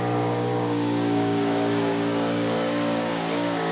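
A pulling vehicle's engine running hard at steady high revs, its pitch wavering slightly about three and a half seconds in.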